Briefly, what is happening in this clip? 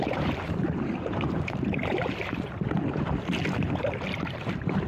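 Choppy lake water splashing and slapping against the hull of an inflatable kayak in irregular splashes, with wind buffeting the microphone.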